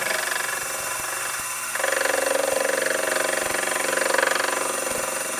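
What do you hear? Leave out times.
Sherline vertical mill spindle running with a radius-corner square end mill taking light finishing passes along the metal edge of a vise slot.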